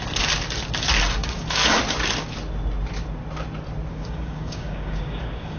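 Foil wrapper of a 2021 Panini Prizm UFC hobby pack being torn open and crinkled, with a few sharp crackling rips in the first two and a half seconds, the loudest about two seconds in. Then faint light clicks as the cards are slid out and handled.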